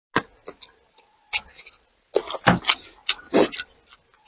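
Close-up eating sounds: chewing fried fish and shrimp, with a string of short, sharp clicks and smacks at irregular moments, a few bunched together in the middle.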